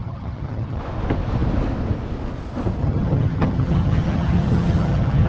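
Wind buffeting the microphone over the rushing hiss of choppy water streaming past a racing sailboat's hull, with a few faint slaps of waves; the wind rumble grows louder toward the end.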